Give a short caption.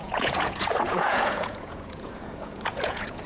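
A hooked bass splashing and thrashing at the water surface as it is played in beside a kayak: a run of irregular splashes and sloshes.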